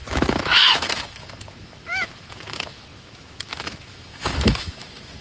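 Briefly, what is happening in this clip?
Parakeets calling.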